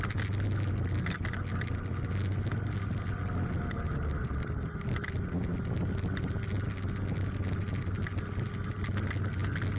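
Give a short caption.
Snowmobile engine running at trail speed, heard from the rider's seat with wind on the microphone.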